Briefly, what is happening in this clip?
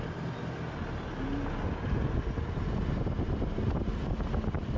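Toyota Hilux 4WD driving.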